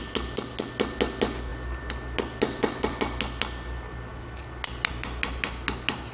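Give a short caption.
A hammer driving a chisel against a steel driveshaft yoke, cleaning up the yoke by hand.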